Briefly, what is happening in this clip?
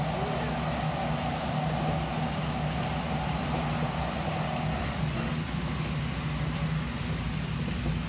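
Steady ride noise inside a moving DART light rail car: a low hum with wheel-on-rail rumble.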